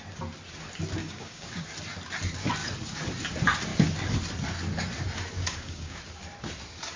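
Bullmastiff puppies scampering on a tile floor, their claws making many light, irregular clicks, with a few brief whimpers.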